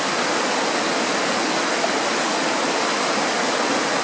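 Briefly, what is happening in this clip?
Kirowa Woda, a Tatra mountain stream, rushing in a steady, unbroken wash of water.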